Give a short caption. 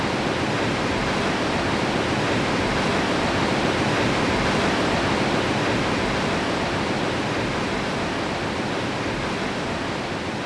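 Barnafoss waterfall.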